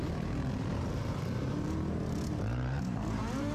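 Several vehicle engines running at once, with one revving up, its pitch rising steeply about two and a half seconds in.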